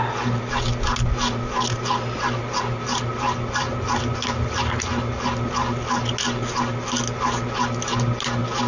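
Small scissors snipping through a paper strip of diamond-painting symbol labels: a quick, even run of faint snips, about three a second.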